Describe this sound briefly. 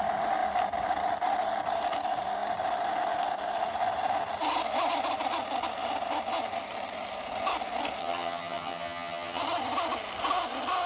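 A motor vehicle's engine running steadily, with a strong mid-pitched drone.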